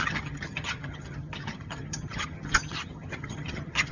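Épée fencing bout: quick irregular footsteps and stamps of the fencers' footwork on the piste, mixed with sharp metallic clicks of blade contact, the sharpest about three quarters of the way through and right at the end. A steady low rumble of wind on the microphone lies under it.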